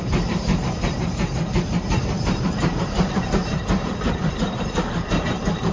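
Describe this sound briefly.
Case 150 steam traction engine working hard under heavy draw-bar load, pulling a 44-bottom plow: a loud, fast, even exhaust beat that holds steady throughout.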